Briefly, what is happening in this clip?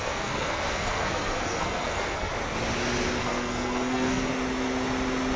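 Parkzone F4F Wildcat RC plane's electric motor and propeller whining steadily, heard from a camera taped to the airframe, with wind rushing over the microphone.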